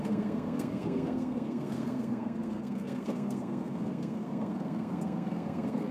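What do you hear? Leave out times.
Scania OmniDekka double-decker bus heard from inside the passenger saloon while driving: a steady engine and road drone, with frequent light rattles and clicks of the interior fittings.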